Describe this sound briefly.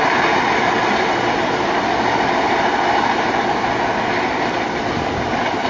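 New York City subway train running away along the far track, its wheels rumbling on the rails and fading steadily as it recedes.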